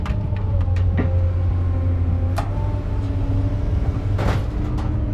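A vehicle engine idling steadily, with a few sharp knocks and clanks from scrap being moved.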